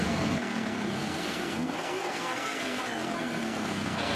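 Truck engine revving, its pitch rising and falling several times. A hiss comes in suddenly near the end.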